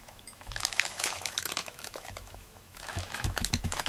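A cat crunching dry kibble from a bowl: two spells of rapid crunching with a short pause in the middle.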